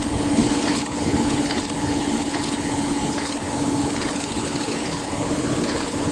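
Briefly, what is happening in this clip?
Automatic paper folding machine running: a steady hum and airy hiss from its motors, air pump and rollers.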